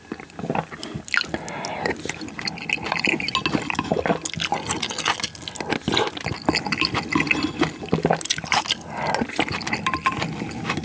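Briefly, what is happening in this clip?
Close-miked eating sounds of pork and rice soup: chewing, slurping of broth and the spoon scraping and knocking in a porcelain bowl.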